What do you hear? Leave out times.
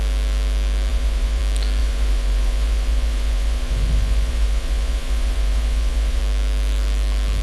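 Steady electrical mains hum in the microphone signal, low and buzzing with evenly spaced overtones, broken only by a few faint soft bumps.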